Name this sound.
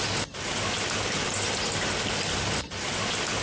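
rain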